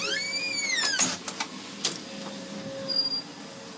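A door squeaking as it is opened into a closet: a high squeal that slides down in pitch over about a second, ending in a sharp click. A few faint clicks and a steady low hum follow.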